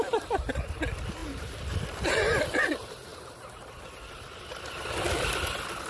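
RC monster truck driving and skidding through beach sand, its tyres churning sand. Voices exclaim near the start, loudest about two seconds in, over a steady wind rumble on the microphone.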